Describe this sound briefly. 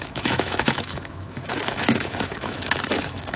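Plastic wrapping on a trading-card box crinkling and tearing as it is pulled off and handled, in irregular crackles with a few sharper snaps.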